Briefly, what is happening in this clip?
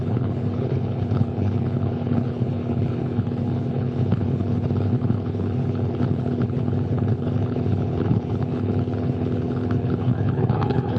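Camera motorcycle's engine running steadily at low cruising speed just ahead of a group of racing cyclists, an even drone with wind noise and no changes in pace.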